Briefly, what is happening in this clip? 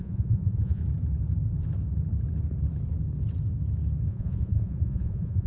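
Steady, loud, deep rumble of an Airbus A350-900's Rolls-Royce Trent XWB engines at takeoff power, with runway rumble, heard from inside the passenger cabin during the takeoff run.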